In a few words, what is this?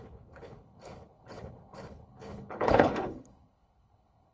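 mechanism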